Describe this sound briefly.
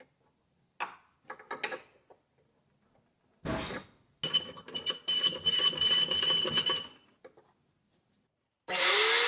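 A few light taps and rustles of hands on the table.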